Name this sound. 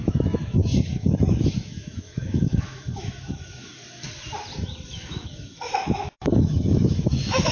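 toddler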